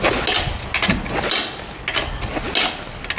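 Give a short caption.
Hex key working a pin bolt out of a Suzuki DRZ-400SM's rear brake caliper.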